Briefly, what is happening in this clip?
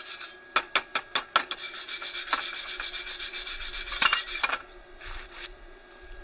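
Hand wire brush with a wooden handle scrubbing back and forth over a freshly laid 6010 stick weld on steel, brushing the bead clean.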